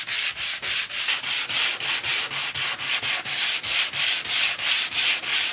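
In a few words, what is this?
sanding sponge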